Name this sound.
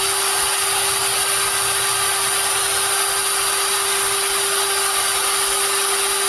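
die grinder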